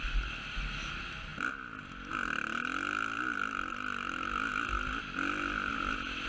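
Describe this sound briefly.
Motocross dirt bike engine revving hard and falling back again and again as the rider shifts and throttles through corners and jumps, heard from a helmet-mounted camera, with occasional low thuds from bumps and landings.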